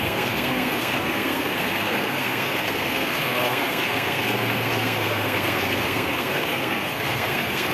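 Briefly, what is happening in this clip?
Heavy rain pouring steadily onto wet pavement and parked cars.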